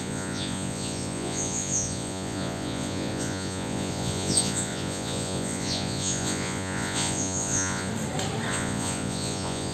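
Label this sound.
ambience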